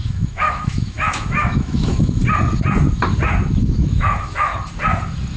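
A dog yapping over and over, short barks about two a second, over a steady low rumble.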